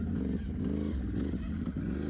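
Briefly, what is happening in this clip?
Can-Am Renegade XMR 1000R ATV's V-twin engine running through an RJWC Mud Edition dual slip-on exhaust under way, the revs rising and falling a few times with the throttle.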